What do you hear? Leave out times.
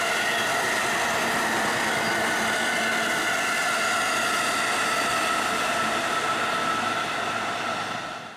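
JR Tokaido Line stainless-steel electric train passing close by at speed: loud wheel-on-rail running noise with a steady whine, one tone sinking slightly.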